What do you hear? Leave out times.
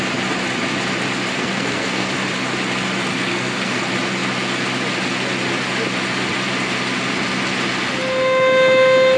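Passenger boat's engine humming steadily with water rushing along the hull.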